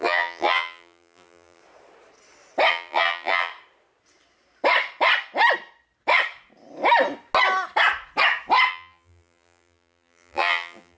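Shih tzu–bichon frise puppy giving short, high yappy barks at a rubber chicken toy. The barks come in quick bunches of two or three, about fifteen in all, with a longer pause before a last single bark near the end.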